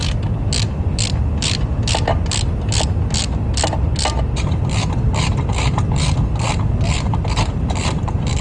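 Hand socket ratchet clicking in a steady, even run of strokes, about two to three a second, as a bolt is worked with a 10 mm socket.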